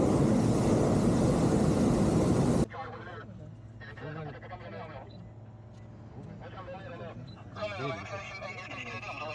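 Hot air balloon's propane burner firing in one loud roar of about three seconds, starting suddenly and cutting off sharply.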